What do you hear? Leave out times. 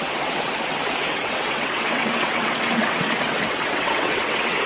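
Steady rush of running water, as from a mountain stream or waterfall.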